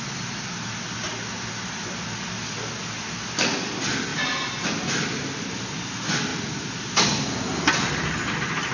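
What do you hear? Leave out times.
Automatic square-can seaming machine running, its four-roller seaming head sealing tinplate cans. A steady machine hum.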